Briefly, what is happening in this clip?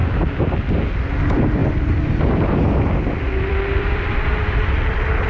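Wind rushing over the microphone of a Zero 10X electric scooter in motion, with its electric hub motor whining.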